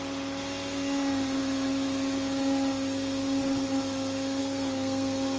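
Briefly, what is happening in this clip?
Electric countertop blender running, blending a thick green hair-treatment mixture.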